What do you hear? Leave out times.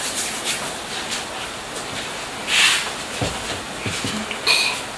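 Hands rolling and pinching soft yeast dough into balls on a work surface: a steady soft rubbing, with a couple of louder scuffs.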